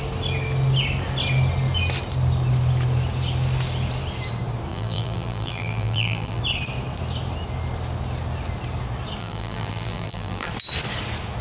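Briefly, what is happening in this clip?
Quartzite hammerstone striking a chert preform.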